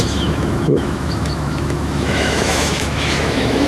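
A single sharp click just after the start, then a quiet steady low hum with a faint tick near the end.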